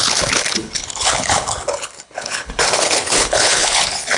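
Tissue paper crinkling and rustling as hands fold it back and dig into a box's shredded paper filler. There are irregular crackles with a brief pause about two seconds in.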